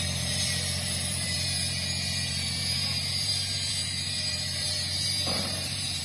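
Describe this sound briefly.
Mini excavator's diesel engine running at a steady pitch while it digs soil.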